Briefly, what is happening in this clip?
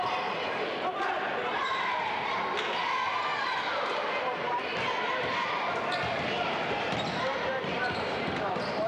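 A basketball bouncing on a hardwood gym floor during live play, with many voices calling and shouting throughout, echoing in the gym.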